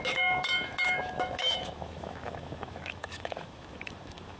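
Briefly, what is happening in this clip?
Metal spoon scraping and clinking against a stainless steel bowl and the rim of a steel billy can as blackberries and nettles are tipped into the simmering stew.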